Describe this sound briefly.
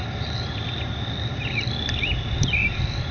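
A steady outdoor chorus of many high chirps over a continuous pulsing high trill, with a constant low rumble underneath.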